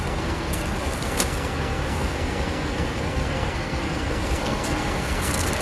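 Steady low outdoor background rumble, with a few faint short clicks.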